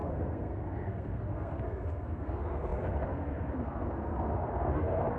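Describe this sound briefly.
Jet engine noise from a Saab JAS 39 Gripen fighter on a display pass overhead.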